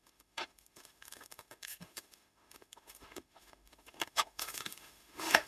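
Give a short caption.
Packaging of a lathe chuck being torn open and handled.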